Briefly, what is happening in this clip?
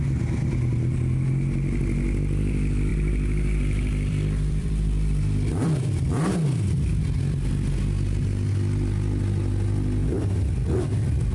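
Kawasaki Z1000's inline-four engine idling steadily.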